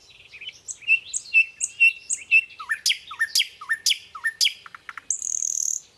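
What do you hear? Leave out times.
A small songbird singing a varied phrase. It starts with a string of quick high chirps.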